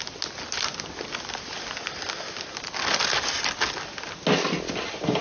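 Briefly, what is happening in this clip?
Thin clear plastic bag crinkling irregularly as it is handled around a damp mud ball.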